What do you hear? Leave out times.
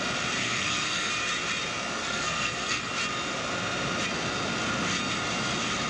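Bauer 8-inch bench grinder running, its wheel grinding down a freshly welded metal bracket held in pliers: a loud, steady whine with grinding hiss.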